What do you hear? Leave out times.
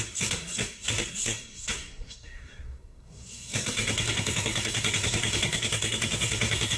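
Shop press's air-over-hydraulic pump pressing a bearing sleeve into an engine crankcase.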